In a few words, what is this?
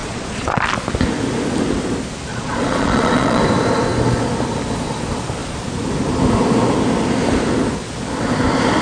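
breathing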